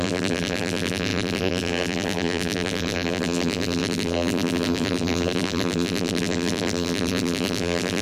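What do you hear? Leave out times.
Dolmar two-stroke chainsaw idling.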